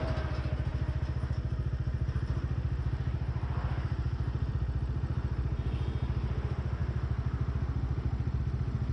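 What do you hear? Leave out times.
Bajaj Dominar 400's single-cylinder engine running as the bike is ridden, under a loud, steady low rumble.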